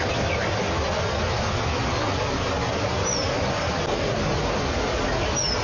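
Two short, high, thin calls about two seconds apart, each falling slightly in pitch: a common kingfisher calling. Under them runs a steady low rumble of outdoor background noise.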